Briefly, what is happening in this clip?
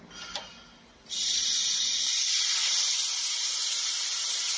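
CNC plasma cutter's torch cutting steel sheet.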